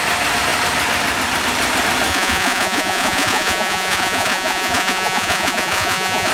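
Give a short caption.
Vacuum cleaner running steadily, a faint steady tone above an even rushing noise, its suction drawing air through a Lego Technic inline-four vacuum engine that turns over slowly with its superchargers engaged.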